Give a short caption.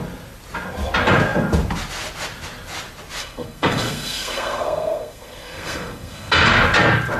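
Steel barbell loaded to 340 kg clanking and knocking against the power rack's uprights and stops during a heavy rack pull, in several bursts of rattling knocks with quieter spells between.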